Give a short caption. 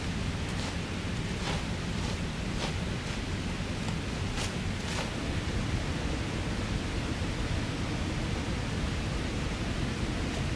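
Steady rushing noise throughout.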